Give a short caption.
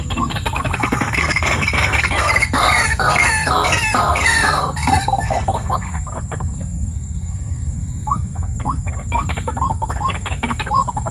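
Caged decoy white-breasted waterhens calling in runs of quick, repeated short notes, in several bouts with brief pauses between.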